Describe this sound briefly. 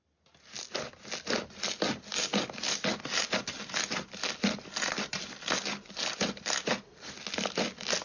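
Hands squishing, stretching and pressing slime, a dense sticky crackling and popping with wet squelches. It drops out briefly a few times as one batch of slime gives way to the next.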